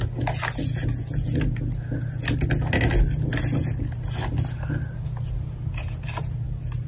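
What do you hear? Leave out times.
Paper being folded and creased by hand: scattered rustles, scrapes and sharp little ticks as folds are pressed flat, a few louder taps among them. A steady low hum runs underneath.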